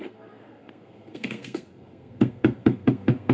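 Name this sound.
leather tool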